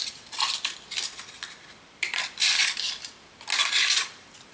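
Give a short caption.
Small pieces of sandpaper rubbed by hand over a baked polymer clay charm, wet-sanding it.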